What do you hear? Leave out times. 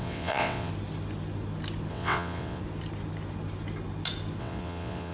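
Three light knocks on a ceramic plate as raw fish steaks are pressed into corn starch and turned over, the first the loudest, over a steady low hum.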